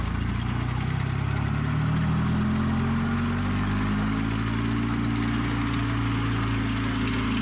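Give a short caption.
M4 Sherman tank driving across grass.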